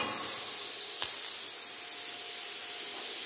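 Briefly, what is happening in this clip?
Bestarc CUT55XP plasma cutter cutting quarter-inch steel plate, turned all the way up: a loud, steady hiss of the arc and compressed air.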